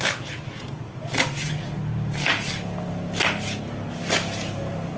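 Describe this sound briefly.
Kitchen knife slicing napa cabbage on a plastic cutting board.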